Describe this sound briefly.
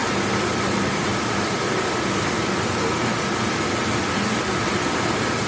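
Very large commercial dishwashing machine running: a steady, even rush of machine noise with a thin, high steady tone on top, unchanging throughout.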